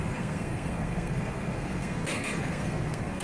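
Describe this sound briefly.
Steady road-traffic noise from the roadside.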